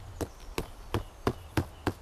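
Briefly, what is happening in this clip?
Tent stake being knocked into the ground.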